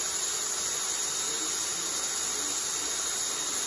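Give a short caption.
Cordless drill running at a steady speed, spinning a homemade wooden centrifuge rotor: an even whir with faint steady whining tones that does not change throughout.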